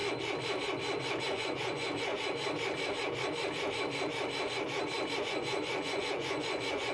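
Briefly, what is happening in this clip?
An Ashok Leyland tourist bus's low air-pressure warning beeper sounds in short beeps.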